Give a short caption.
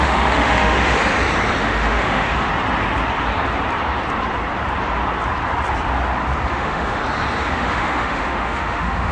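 Road traffic noise.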